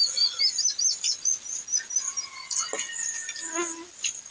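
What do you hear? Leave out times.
Close-up eating sounds from a mouthful of rice and fried greens eaten by hand: wet mouth smacks and chewing clicks.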